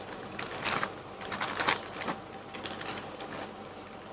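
Clear plastic packaging bag crinkling and rustling in the hands in short irregular spells as a garment is handled in it.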